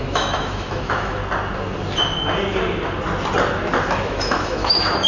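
Table tennis ball bouncing: a run of light, quick clicks, with a few short high squeaks of sports shoes on the court floor.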